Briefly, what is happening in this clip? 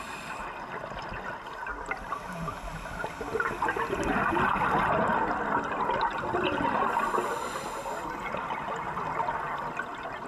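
Scuba regulator exhaust bubbles heard underwater through the camera housing.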